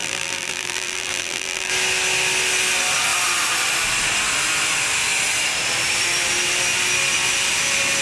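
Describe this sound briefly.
Driverless electric pallet truck (AGV) moving across a warehouse floor: a steady loud hiss and hum with several tones that slowly drift up and down in pitch.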